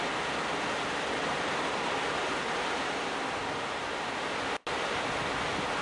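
Steady, even rushing noise with no tone or rhythm, broken by a split-second dropout about four and a half seconds in.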